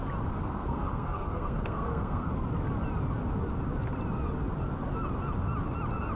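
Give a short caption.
A large flock of geese honking, many faint calls overlapping into a continuous chatter, over a low rumble.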